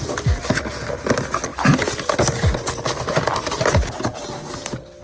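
A paper sleeve rustling and scraping as it is slid off a cardboard mailer box, with light taps and knocks as the box is handled; the loudest knock comes about three and a half seconds in.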